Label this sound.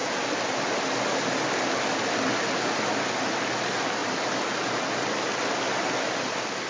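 storm drain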